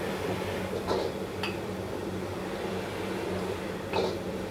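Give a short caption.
Metal ladle clinking and scraping against a wok while stirring a sauce, in irregular knocks, over a steady low hum.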